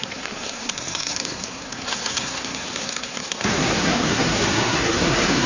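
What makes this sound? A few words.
stream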